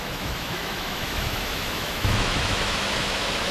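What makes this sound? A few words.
waterfall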